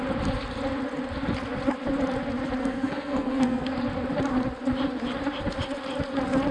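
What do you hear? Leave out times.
Many Africanized honeybees buzzing around an opened hive, a steady, fairly loud hum that holds the same pitch throughout.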